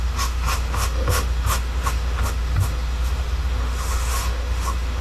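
A flat paintbrush's bristles scratching over canvas in short, quick strokes, about two to three a second, as black paint is brushed on.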